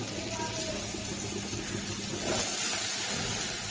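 Salted, squeezed radish greens sizzling in hot mustard oil in a steel wok, a steady hiss that swells briefly a little over halfway through.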